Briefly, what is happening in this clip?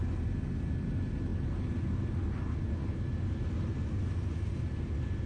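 Union Pacific SD40N diesel freight locomotives approach and pass.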